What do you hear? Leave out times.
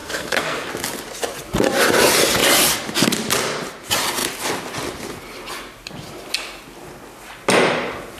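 Large cardboard shipping box being opened by hand: irregular rustling and scraping of cardboard and packing tape, with many short clicks and knocks.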